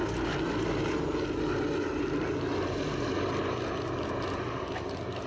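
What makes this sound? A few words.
aircraft engine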